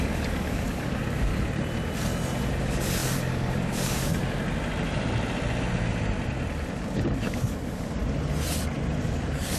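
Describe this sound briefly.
A 4x4 vehicle's engine running at low revs close by, its pitch drifting up and down a little. Several short bursts of hiss come over it.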